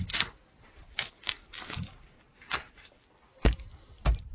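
Kingfish carcass being cut up: sharp crunching and cracking as the blade goes through flesh and bone. Near the end come two heavy thumps, the blows of a hatchet chopping the fish on the ground.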